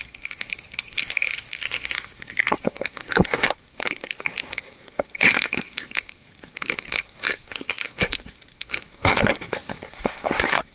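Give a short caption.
Clear plastic wrapping crinkling and crackling in irregular bursts as it is handled and pulled off a small clear plastic icosahedron.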